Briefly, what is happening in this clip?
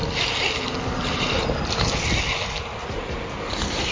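Wind buffeting the microphone as a steady low rumble.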